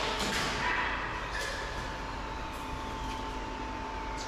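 Steady hum and hiss of a large warehouse hall, with one constant tone and a few faint, distant clacks.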